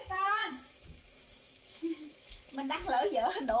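People's voices in a room: a short high-pitched utterance at the start, a lull, then lively overlapping talk or exclamations near the end.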